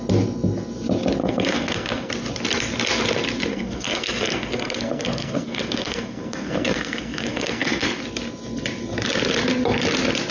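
Wooden spoon stirring dry cornstarch and powdered milk together in a pan, making irregular gritty scraping and rustling strokes.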